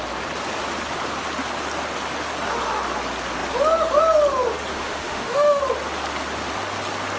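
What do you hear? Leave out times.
Steady rush of creek water.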